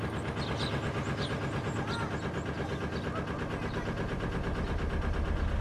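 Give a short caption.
A narrowboat's diesel engine running at cruising speed with an even, rapid chug.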